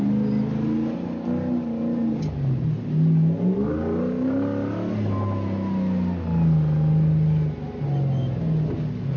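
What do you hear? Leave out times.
Off-road buggy engine revving hard as it is driven.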